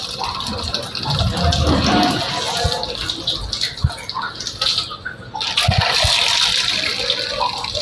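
Water running steadily out of a water purifier's sediment filter through a plastic tube into a drain, as the filter is flushed. The flow sound drops away briefly about five seconds in, and a few light knocks come from the tubing being handled.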